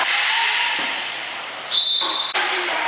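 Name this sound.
whistle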